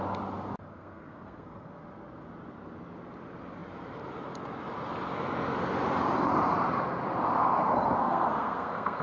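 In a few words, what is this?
vehicle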